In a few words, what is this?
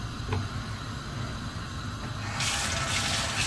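water tap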